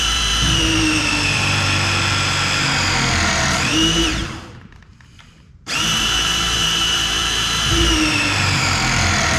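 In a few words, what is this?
press tool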